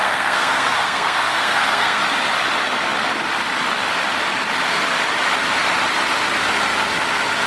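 Ultralight aircraft engine running steadily at close range, a loud even drone.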